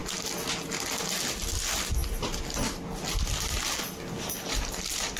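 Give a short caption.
Clear plastic saree covers and a courier pouch crinkling and rustling as they are handled, with many short crackles.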